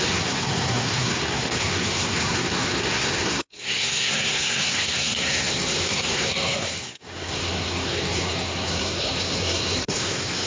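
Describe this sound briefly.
Hot oil sizzling and crackling as batter-coated potato pakoras deep-fry in an iron karahi.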